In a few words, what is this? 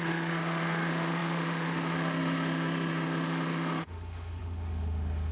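blender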